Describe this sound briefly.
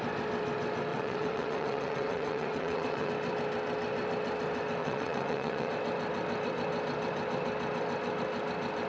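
Milling machine face-milling a welded steel block.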